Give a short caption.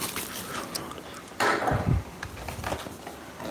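A cardboard box of 2018 Diamond Kings baseball cards being handled and opened by hand: crinkling, tearing and scraping of the card-stock flaps and the cardboard insert, with taps of the box. The noise comes in spurts.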